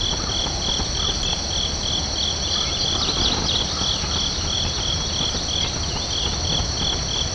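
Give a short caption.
Summer insect chorus of crickets.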